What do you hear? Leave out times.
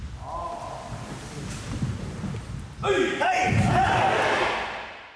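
A karate class working through a kata in a sports hall.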